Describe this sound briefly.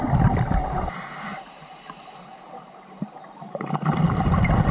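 Scuba breathing underwater, heard through the regulator.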